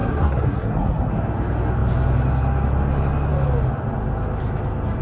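Cabin sound of a Mercedes-Benz Conecto LF city bus under way: its OM926LA straight-six diesel running steadily under power with road and tyre noise. About four seconds in the low engine drone drops to a quieter run.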